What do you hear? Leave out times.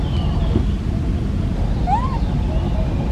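Outdoor ambience: a steady hiss with many faint chirps and a few short calls that sweep upward in pitch.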